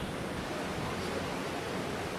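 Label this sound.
background noise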